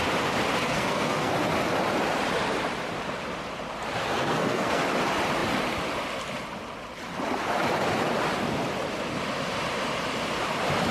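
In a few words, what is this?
lake waves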